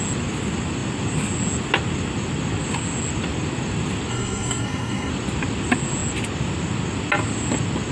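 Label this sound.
knife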